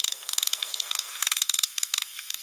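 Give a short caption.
Hatchet chopping a cedar pole.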